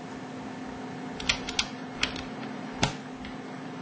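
A few small, sharp clicks and taps as parts of a shotgun and its clip-on shell catcher are handled: the rear mounting base and the cocking handle being fitted to the bolt. They are heard over a steady background hum.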